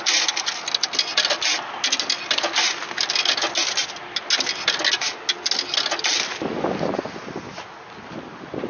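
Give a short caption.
Irregular clicks, knocks and clatter of hands handling a hose and a self-serve water vending machine.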